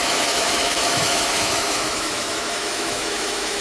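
Chopped vegetables (carrot, beet, onion, bell pepper) frying in a pan on an induction hob: a steady sizzling hiss with a faint even hum, easing slightly toward the end.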